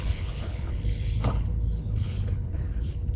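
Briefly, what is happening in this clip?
BMX bike's rear hub freewheel ticking rapidly as the bike coasts close by.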